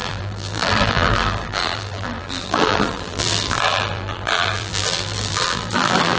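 Aluminium kitchen cabinet doors being swung and knocked open and shut, giving a series of sharp knocks at uneven intervals. The loudest comes about half a second in.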